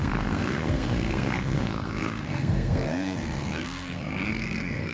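Several motocross dirt bikes' engines revving up and dropping off, their pitches overlapping and gliding up and down as the bikes race over the jumps.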